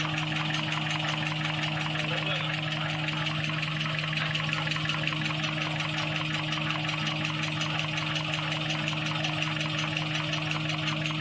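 4-lane V-fold hand towel paper converting machine running steadily: a constant mechanical hum with a fast, even clatter underneath.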